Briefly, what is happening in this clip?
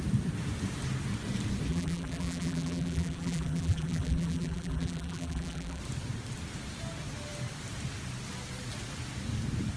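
Heavy rain pouring onto pavement, a steady hiss.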